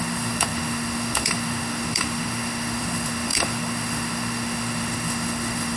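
A few sharp clicks of a computer mouse: a faint one, then three plain ones over about two seconds, the first a quick double. They sit over a steady low electrical hum and hiss.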